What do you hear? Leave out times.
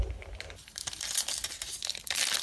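Plastic cellophane wrapper of a trading-card cello pack being torn open and crinkled.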